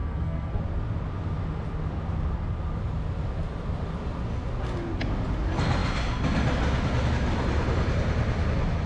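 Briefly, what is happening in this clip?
Steady low rumble and hum of an electric scooter rolling over street paving.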